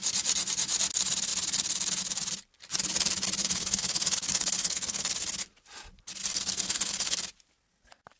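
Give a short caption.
Coarse 50-grit sandpaper on a flexible sanding block scrubbed rapidly back and forth by hand over the red gelcoat of a fiberglass canoe deck, in three long runs with short pauses between, cutting down through the gelcoat to the fiberglass beneath.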